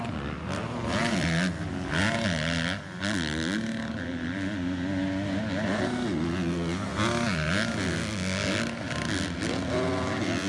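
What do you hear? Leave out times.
Several motocross bikes racing on the track, their engines revving up and dropping away again and again as they pass.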